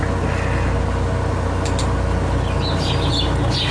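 Two light clicks about two seconds in, then faint bird chirps from about three seconds on, played back through computer speakers from outdoor video footage.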